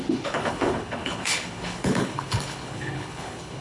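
Marker pen on a whiteboard: faint writing strokes and a few sharp clicks and taps. The clearest clicks come about one and a half seconds in and around two seconds.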